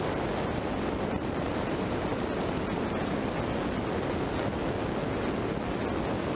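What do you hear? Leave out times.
Steady rushing wind noise on an action camera's microphone at road speed, mixed with tyre noise on wet tarmac; no engine note stands out.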